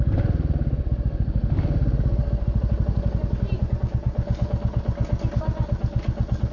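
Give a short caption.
Royal Enfield Classic 350's single-cylinder engine running under the rider, its note rising and falling as the bike is ridden and slowed.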